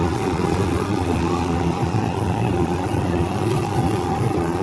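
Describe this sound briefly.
Steady roar of a stir-fry kitchen: a high-pressure gas wok burner and exhaust fan running.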